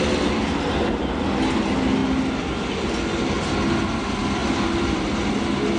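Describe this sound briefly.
Class 295 diesel-hydraulic shunting locomotive running at slow speed as it approaches with a train of grain hopper wagons: a steady engine drone over the rumble of the train on the rails, growing a little louder as it comes closer.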